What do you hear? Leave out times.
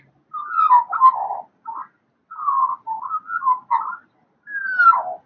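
Eurasian magpie (Pica pica) mimicking a siren in runs of short whistled notes that bend in pitch, broken by brief pauses.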